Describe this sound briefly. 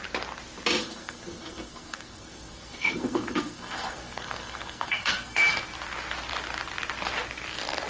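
Metal ritual cups, saucers and implements being handled and set down on a table. Scattered clinks and light knocks, a few of them ringing briefly.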